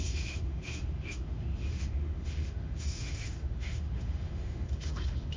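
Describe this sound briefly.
Double-edge safety razor with a Gillette Rubie blade cutting through lathered two-day stubble on the cheek.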